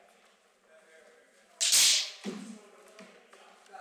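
Swords meeting in a sparring bout: one loud, sharp crack about two seconds in, then a lighter knock.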